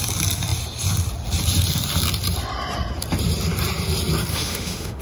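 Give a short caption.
Plastic scraper rubbing and scraping along a camper's fiberglass sidewall at the edge of the slideout opening, lifting old sealant and butyl tape, with a low rumble underneath.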